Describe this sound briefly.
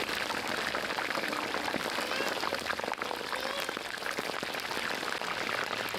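Beef chops deep-frying in hot oil in a large wok: a steady, dense sizzle and crackle of spitting oil.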